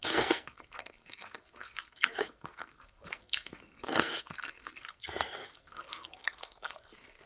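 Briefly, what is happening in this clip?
Close-miked eating sounds: noodles slurped in several long draws between stretches of chewing.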